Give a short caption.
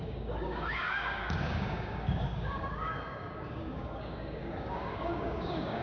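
A volleyball struck during a rally in an echoing indoor sports hall.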